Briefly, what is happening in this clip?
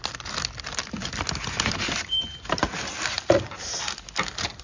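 Thin clear plastic bag crinkling and rustling in irregular crackles as it is handled and cut open with scissors.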